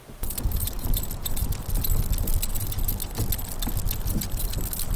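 Metal jingling and rattling from a small dog's leash and harness hardware as the dog walks, over a low, fluctuating wind rumble on the microphone.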